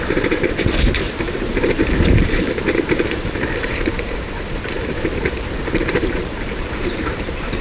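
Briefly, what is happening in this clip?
A dog-sled racing rig rolling fast over a rough dirt trail behind a husky team.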